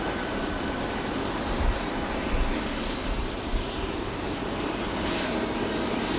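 Boeing 737-800 jet engines running steadily, a dense roar with a few thin high whining tones. Gusts of blizzard wind buffet the microphone now and then with low rumbles.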